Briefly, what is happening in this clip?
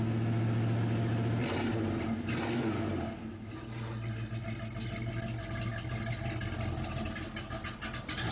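Buick 455 Stage 1 V8 running steadily through its dual exhaust, with the throttle blipped several times.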